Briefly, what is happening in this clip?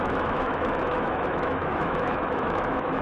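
Loud, steady running noise of a Moscow Metro retro train heard inside the carriage as it travels through the tunnel: wheels on the rails and running gear.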